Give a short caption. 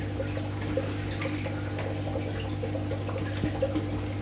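Underwater ambience: a steady low hum with scattered faint clicks and ticks.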